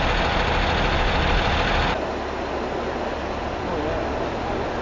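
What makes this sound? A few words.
reversing alarm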